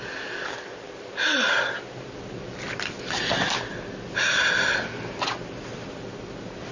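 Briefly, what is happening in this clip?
A woman's short breathy puffs and soft throat sounds, a few separate bursts, as she wipes makeup powder off her mouth with a hand towel.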